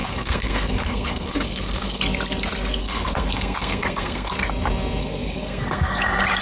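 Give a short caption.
Water poured from a tap onto tamarind pulp in a mesh strainer.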